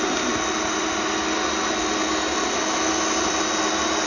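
Radio-controlled model excavator's electric drive running steadily while its arm moves: an even mechanical whir with a constant low hum.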